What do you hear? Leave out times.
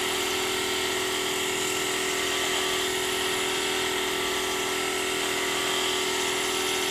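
Air-fed gravity spray gun hissing steadily as it sprays paint, over the steady hum of the air compressor that feeds it.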